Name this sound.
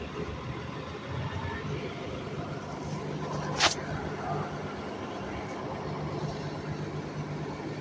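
vehicle engine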